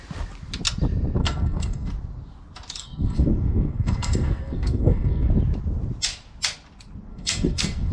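Torque wrench tightening the bolts of steel motorcycle crash bars: irregular sharp metallic clicks, several a second in stretches, over loud low rumbling noise that comes and goes three times.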